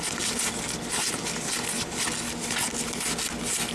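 Cardboard game cards being slid one at a time from one hand to the other while a deck is leafed through: a quick, irregular series of soft swishes and flicks, about two to three a second.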